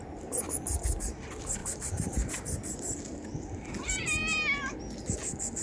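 Stray tabby cat meowing once, a single call of under a second that rises and then falls slightly, begging for food. Around it come runs of rapid light clicks and rustles.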